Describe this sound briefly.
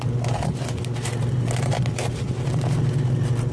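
Woven plastic rice sack crinkling as it is handled and cut with scissors, with irregular snips and rustles over a steady low hum.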